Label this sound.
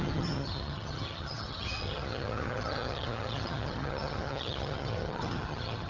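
bird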